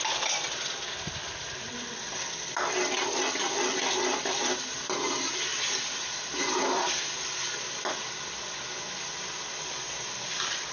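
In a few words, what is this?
frying food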